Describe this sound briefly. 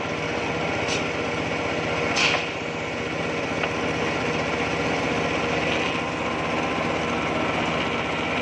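Homemade circular saw bench with a large blade running steadily while ripping coconut-wood boards.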